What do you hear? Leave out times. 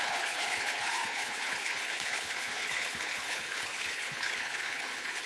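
Audience applauding.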